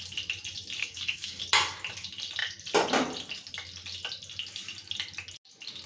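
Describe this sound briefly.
Oil sizzling steadily in an iron kadhai as pointed gourd pieces deep-fry, with a metal slotted spoon scraping and knocking against the pan as the pieces are stirred and lifted out.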